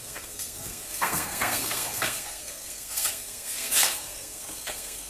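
Sheets of a printed exam question paper being handled, a handful of short rustles and crinkles.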